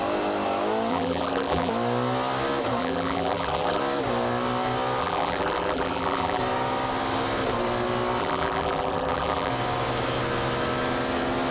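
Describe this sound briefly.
Fiat 131 rally car's engine heard from inside the cabin.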